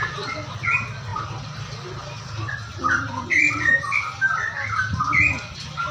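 Caged songbirds chirping and calling in many short notes, busiest and loudest in the second half, over a steady low hum.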